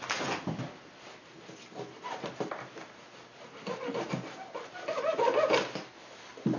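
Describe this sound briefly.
Knife cutting through the cord strings still joining the two sawn halves of a 1920s tire, with rubber rubbing and scraping as the halves are worked apart.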